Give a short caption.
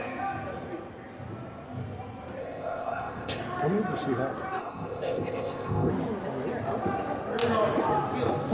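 Basketball game in a gymnasium.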